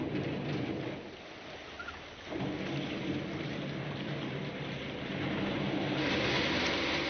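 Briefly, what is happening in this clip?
Vaporetto water bus under way: a steady low engine drone mixed with water rushing past the hull and wind buffeting the microphone.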